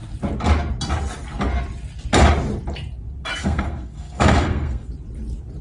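A utensil knocking and scraping against a stainless steel pot while sauced spaghetti is tossed and combined, in scattered irregular knocks; the two loudest come about two and four seconds in.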